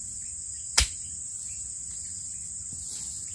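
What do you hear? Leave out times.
Steady high-pitched insect chirring.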